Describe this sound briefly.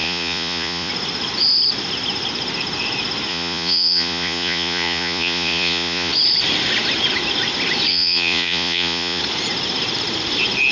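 Insects chirring.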